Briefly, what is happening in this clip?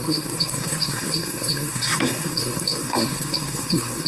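Steady high chirring of insects in the background, with scattered sharp knocks and clicks of a kitchen knife striking a wooden chopping board while cutting open a stingray.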